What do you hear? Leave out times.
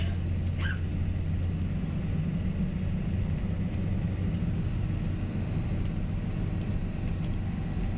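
Bus engine and road noise heard from inside the passenger cabin: a steady low rumble whose deep note swells and eases as it drives.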